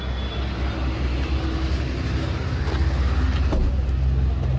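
Low steady rumble of a car and street traffic, with a single loud thump at the car's open boot about three and three-quarter seconds in as luggage is loaded.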